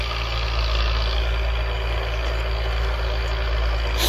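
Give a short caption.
An engine running steadily, a low continuous drone.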